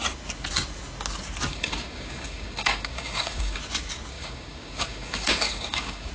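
Match Attax cardboard trading cards being handled and swapped from hand to hand: soft rustles with a few sharp card clicks, the loudest about five seconds in.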